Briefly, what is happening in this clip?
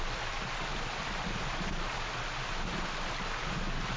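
Steady rushing outdoor noise with irregular low rumbling swells and no distinct events.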